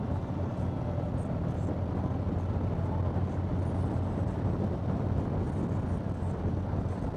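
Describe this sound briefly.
Harley-Davidson V-twin motorcycles cruising at highway speed: a steady low engine drone under constant wind and road noise at the bike-mounted microphone.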